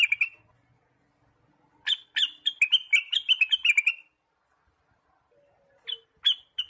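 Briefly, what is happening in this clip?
Orange-spotted bulbul (cucak wilis) singing.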